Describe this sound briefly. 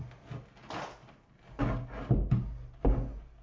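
A marble slab being set onto a thinset-covered shower bench seat and pressed into place by hand: a run of irregular knocks and dull thumps.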